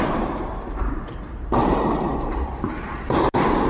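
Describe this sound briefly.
Tennis ball struck by a racket and bouncing.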